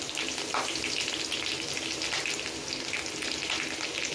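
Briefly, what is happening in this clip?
Curry leaves with green and dried red chillies frying in hot mustard oil in a kadhai: a steady sizzle with scattered small pops and crackles, the tempering (tadka) stage of cooking.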